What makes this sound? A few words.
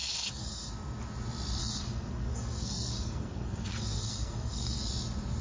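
aerosol spray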